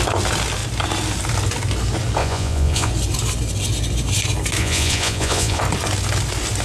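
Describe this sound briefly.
Reformed gym chalk, home-made from gym chalk and cornstarch, being squeezed and crushed by hand into loose powder: a continuous fine crunching and crumbling.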